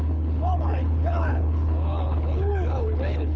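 Outboard motor of a small plastic boat running at a steady speed, a continuous low drone, with wind on the microphone. Voices call out over it.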